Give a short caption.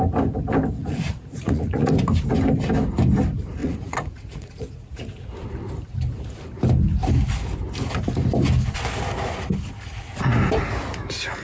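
Small brass automatic air vent being unscrewed by hand from a heating mixing unit: scattered light metallic clicks and scrapes of the threads and fingers on the fitting.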